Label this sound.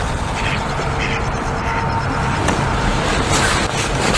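ducks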